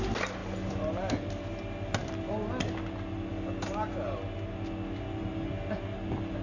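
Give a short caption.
Packer cycle of a Pak-Mor rear-loader garbage body on a gasoline GMC C7500: the engine and hydraulics run steadily as the blade sweeps the hopper.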